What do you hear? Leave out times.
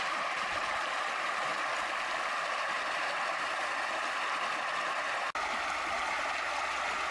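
Steady rush of water pouring out of a concrete culvert.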